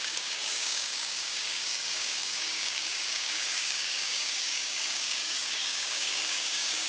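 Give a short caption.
Horse mackerel frying in hot oil in a metal wok: a steady sizzling hiss.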